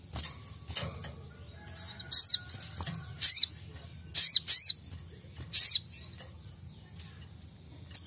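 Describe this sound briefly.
Male olive-backed sunbird (sogok ontong) singing.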